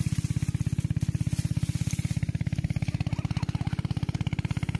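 A small engine running steadily at an even speed, with a fast, regular putter.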